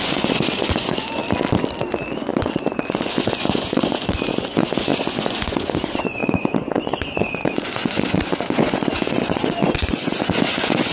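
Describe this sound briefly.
Many fireworks going off together: dense crackling and bangs with a steady hiss, and repeated short falling whistles from whistling fireworks.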